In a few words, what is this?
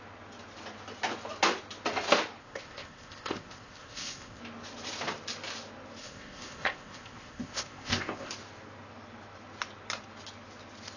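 kitchen noise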